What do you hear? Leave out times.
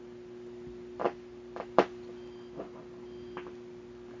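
A knife blade stabbing and scraping at the packing tape and cardboard of a shipping box: a string of short scratches and taps.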